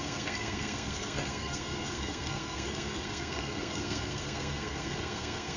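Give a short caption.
Garlic sizzling in hot oil in a nonstick pan, a steady frying hiss over a low hum.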